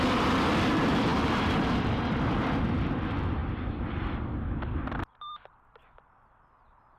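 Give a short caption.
A Boeing 737's twin jet engines at take-off thrust. The sound grows from a distant rumble to a loud roar as the jet climbs out past.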